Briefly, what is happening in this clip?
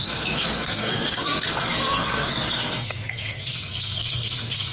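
Many small birds chirping, with short rapid calls overlapping throughout, over a low background hum that changes abruptly several times.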